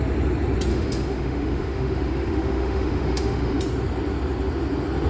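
Diesel locomotive's engine running with a steady low rumble as it moves into the station yard, with a few short, sharp high ticks about a second in and again past three seconds.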